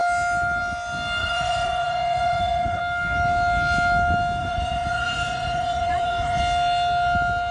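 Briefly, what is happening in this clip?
Federal Signal 2001-SRN rotating tornado siren sounding its full alert signal.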